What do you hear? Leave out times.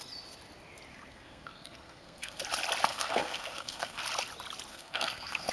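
An Appenzeller Sennenhund splashing through shallow pond water in repeated bouts, water sloshing and spraying as it runs and jumps, with quieter stretches in between.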